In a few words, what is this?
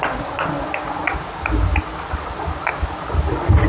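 clicks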